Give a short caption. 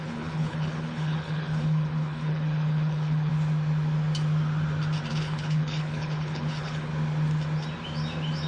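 A steady low mechanical hum, constant in pitch, with a few light clicks over it.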